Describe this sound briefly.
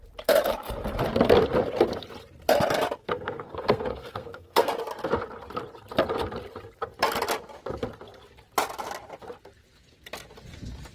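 Dishes being washed by hand.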